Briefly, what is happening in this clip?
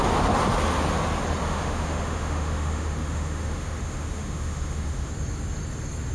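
Outdoor background: a steady low hum.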